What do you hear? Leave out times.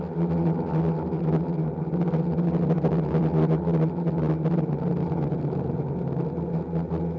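Octocopter's electric motors and propellers humming steadily in flight, heard from the onboard camera, with gusty wind buffeting the microphone.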